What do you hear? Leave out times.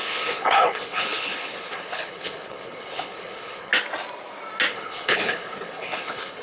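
A spatula scraping and tapping against a baking dish while spreading pastry cream.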